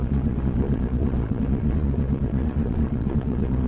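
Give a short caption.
Engine running steadily.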